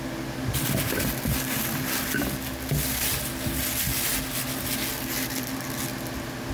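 Plastic wrapping crinkling and rustling as hands dig through a cardboard box of plastic-wrapped dumbbell parts, with a few sharp knocks in the first three seconds as the parts bump together.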